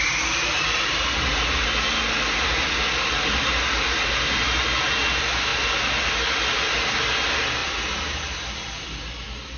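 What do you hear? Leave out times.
Fluke insulation multimeter putting out its 1,000 V DC test voltage on a dry-type transformer winding.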